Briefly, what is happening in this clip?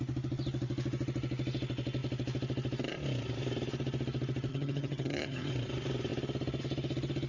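KTM RC 200's single-cylinder four-stroke engine running loud and steady through a free-flow open exhaust pipe with no muffler.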